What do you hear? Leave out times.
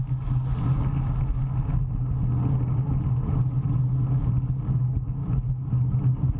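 Steady, loud wind noise buffeting the microphone of a camera riding with a racing bicycle in strong gusty wind.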